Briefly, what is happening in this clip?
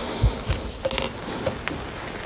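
A few light metallic clicks and taps from hands working on a golf cart engine's cylinder head, fitting the intake valve seal.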